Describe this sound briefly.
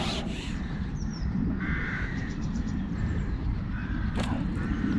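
Corvids cawing repeatedly.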